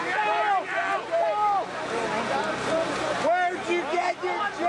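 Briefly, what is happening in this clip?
Several people talking over one another in overlapping chatter, with no single voice clear, over a steady low hum.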